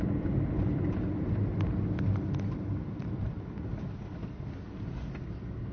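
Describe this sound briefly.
Road and engine noise heard from inside a moving car's cabin: a steady low rumble, with a few brief clicks and rattles along the way.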